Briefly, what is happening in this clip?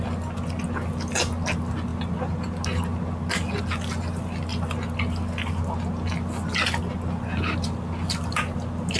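Close-miked mukbang eating sounds: chewing and wet mouth noises from people eating rice and vegetables by hand, with scattered short smacks and clicks.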